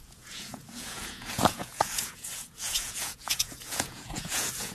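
Irregular crunching and scraping on snow-covered ice, with scattered light taps and no steady sound.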